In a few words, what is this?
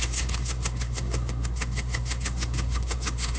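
spice shaker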